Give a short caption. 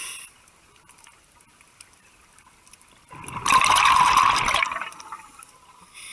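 Scuba breathing through a regulator underwater.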